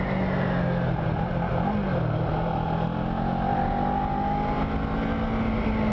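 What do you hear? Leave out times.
Kawasaki Ninja 650R's parallel-twin engine heard from the rider's seat while riding.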